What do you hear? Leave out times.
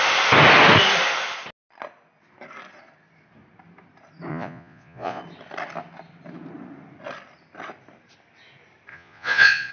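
An electric angle grinder cuts steel strip, its noise dipping a few times.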